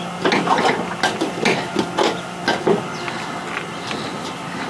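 A puppy's claws clicking and scraping on a truck's bumper as he stands with his front feet up on it: about eight sharp, irregular taps in the first three seconds.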